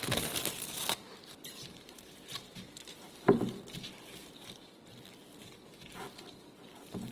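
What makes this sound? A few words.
baking paper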